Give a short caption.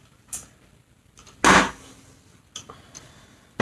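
A clothes iron working on a damp pressing cloth laid over a diamond-painting canvas.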